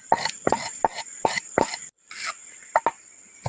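A metal utensil knocking sharply against a small clay pot: five hollow knocks about a third of a second apart, then after a short break three softer taps.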